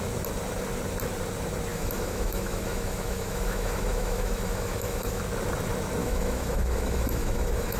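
Steady room hum and hiss with about eight sharp, scattered computer-mouse clicks as the document is scrolled. A low rumble swells near the end.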